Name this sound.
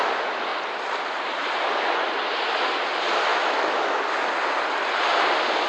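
lake waves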